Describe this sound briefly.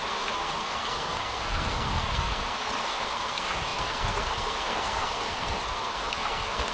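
Small, shallow forest stream flowing steadily over its bed.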